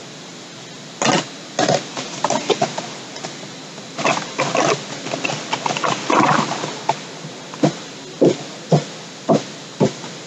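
A run of irregular light clicks and taps, beginning about a second in after near silence.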